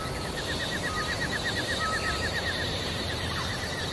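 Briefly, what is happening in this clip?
Outdoor ambience with animal calls over a steady faint hiss: a rapid run of high chirps, a few short whistles and some brief falling notes.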